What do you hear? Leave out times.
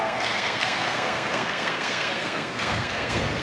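Ice hockey game noise: scattered knocks and thuds of sticks and puck over a steady hiss.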